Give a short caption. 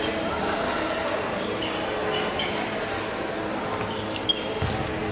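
Sports shoes squeaking and footfalls thudding on a wooden court floor as a badminton player moves about: many short high squeaks and scattered thuds.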